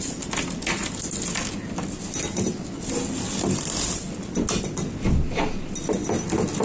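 Soft scattered taps, clicks and light splashes from budgerigars at a small glass water bowl, as a green budgie perches on the rim and dips into the water to bathe. A quick run of taps comes near the end.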